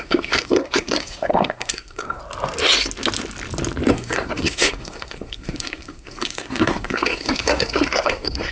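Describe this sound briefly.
Close-miked eating sounds: biting and chewing a glazed grilled chicken drumstick, a dense run of crunchy, wet chews with two short pauses.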